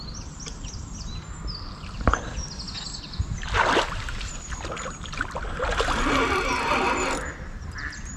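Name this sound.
birds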